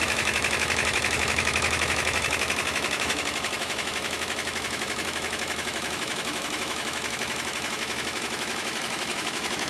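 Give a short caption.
JUKI PLK-G2008H computer-controlled pattern sewing machine stitching heavy webbing for a sling, its needle cycling in a fast, even, rapid-fire clatter.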